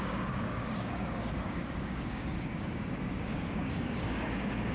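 Steady low-pitched outdoor rumble with no clear single source.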